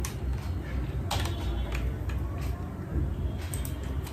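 A few spaced-out keystrokes on a computer keyboard, typing a short name, over a low steady hum.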